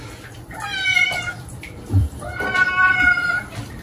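Sphynx cat meowing twice while being bathed, complaining at the bath. The second meow is longer and holds a steady pitch. A brief low thud falls between the two meows.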